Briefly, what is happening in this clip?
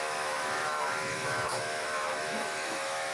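Corded electric dog-grooming clippers running with a steady buzz as they shave a dog's coat. A few short sharp clicks stand out.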